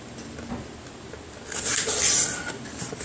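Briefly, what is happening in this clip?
Sheet of origami paper being folded and creased by hand.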